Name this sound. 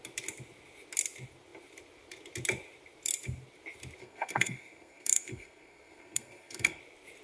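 hand tools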